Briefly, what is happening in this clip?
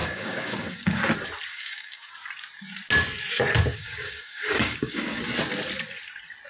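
A long-handled metal ladle stirs raw beef chunks through thick wet masala in a large metal cooking pot. The meat churns wetly, with irregular scrapes and knocks of the ladle against the pot.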